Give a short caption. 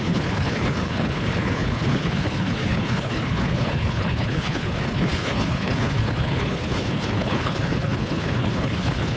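Freight train of rail tank wagons rolling past: a steady, loud noise of wagons and wheels on the track.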